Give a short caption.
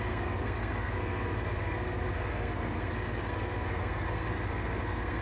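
Scania R143's 14-litre V8 diesel engine idling steadily.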